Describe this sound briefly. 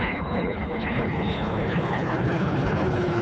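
Single-engine fighter jet flying past overhead.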